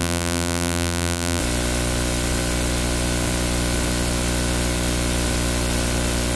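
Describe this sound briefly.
Steady electrical hum with many fixed tones over an even hiss. It does not change or pulse, so no heartbeat is heard.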